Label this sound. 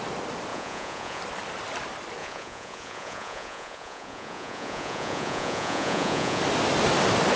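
ocean waves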